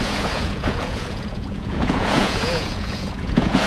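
A small fishing boat trolling on open water: a steady outboard motor hum under wind and water noise, with water surging louder against the hull about two seconds in and again near the end.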